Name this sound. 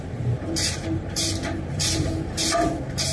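machine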